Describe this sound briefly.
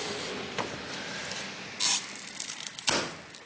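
A stretch-release adhesive pull tab being drawn out from under a laptop display panel.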